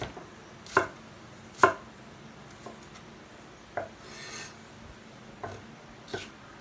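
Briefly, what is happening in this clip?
A cleaver chopping red onion on a wooden cutting board: separate sharp knocks of the blade striking the board at an irregular pace.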